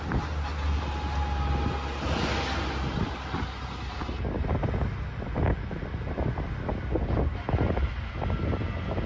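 Road noise and wind buffeting the microphone from inside a moving vehicle, with a steady low rumble. From about halfway there are many short knocks and rattles.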